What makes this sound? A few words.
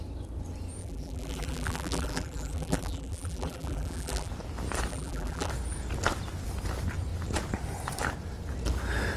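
footsteps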